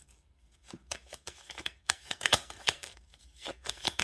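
A deck of fortune-telling cards is handled and shuffled by hand. After about a second it gives a run of irregular, sharp card clicks and slaps.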